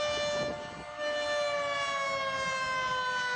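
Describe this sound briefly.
Several fire truck sirens sounding together as the trucks leave the station.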